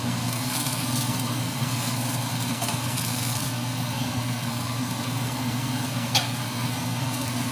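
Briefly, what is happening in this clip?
A steady low machine hum, with a plastic bag crinkling now and then and a few light clicks.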